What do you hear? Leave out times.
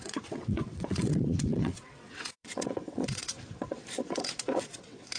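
Kitchen knife cutting through a raw carrot held in the hand, a crisp snap with each slice in a quick, irregular run, with slices dropping into an aluminium basin.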